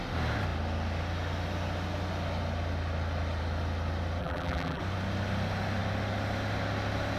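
Chevrolet Silverado pickup's engine held at steady revs while the truck churns in mud, with a faint whine slowly rising in pitch. The onlookers say its four-wheel drive is going out.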